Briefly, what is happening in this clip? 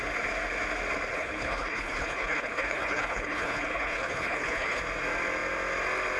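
Dirt-track race car's engine heard from inside the cockpit, running hard through laps.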